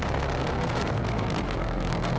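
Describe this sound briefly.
ATV engine running loud and steady as the ATV pushes snow and slush with its front plow blade, with the blade's scraping mixed in.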